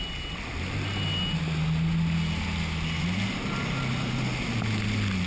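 Jet ski engine running at low speed, its hum rising about half a second in and easing back down later, over water splash, with a few faint short high beeps.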